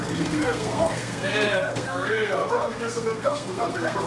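Speech: men talking, over a steady low hum.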